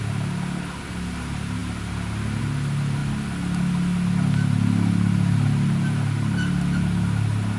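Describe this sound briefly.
Eurocopter EC 155 helicopter approaching to land.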